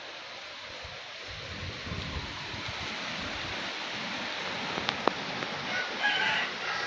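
A rooster crowing near the end over steady background noise, with a single sharp click a little past halfway.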